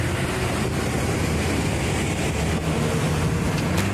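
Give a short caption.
Busy street traffic: vehicle engines running close by in a steady wash of road noise.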